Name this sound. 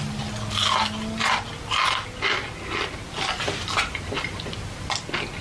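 chewing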